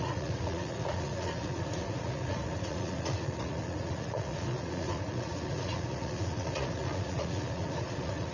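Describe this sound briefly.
Metal spatula scraping and tapping against a wok while stir-frying.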